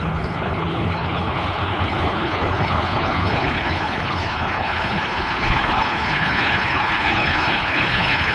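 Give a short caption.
Boeing 737-800's CFM56-7B turbofan engines running as the jet taxis.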